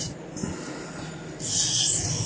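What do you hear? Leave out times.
Knife blade drawn across a 1,000-grit sharpening stone.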